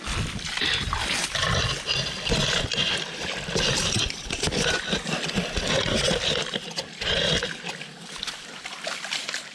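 Irregular splashing and sloshing in shallow muddy water, mixed with rustling and short knocks, busy and loud at first and dying down to a faint background about seven and a half seconds in.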